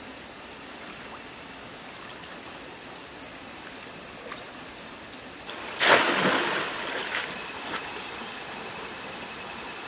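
Bamboo fish trap pushed down into a shallow stream: one loud splash about six seconds in, then two smaller splashes. Before and after it, a steady background of running water and high insect buzzing.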